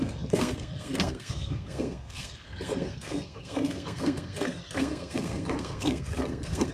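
A cow being milked by hand into a steel pail: rhythmic squirts of milk, about two a second, striking the froth of a nearly full bucket.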